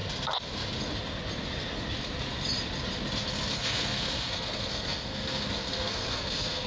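Railroad tank car rolling slowly along jointed track in a shoving move, a steady rumble of steel wheels on rail, with a short burst just after the start and a single click about three and a half seconds in.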